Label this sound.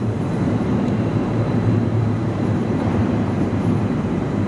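electric locomotive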